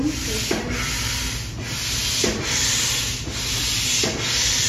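Air pump filling a vinyl unicorn pool float, a hissing rush of air that swells and fades in regular strokes, about three every two seconds.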